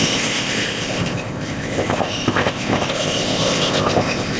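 Two radio-controlled monster trucks racing down a concrete lane, their motors and gears whining and rising and falling in pitch, with a few sharp clicks about halfway through.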